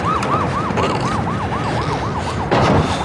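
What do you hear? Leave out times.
A siren in a fast yelp.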